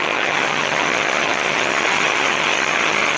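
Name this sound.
background noise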